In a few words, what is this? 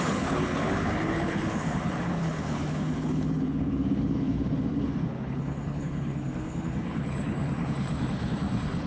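fire engine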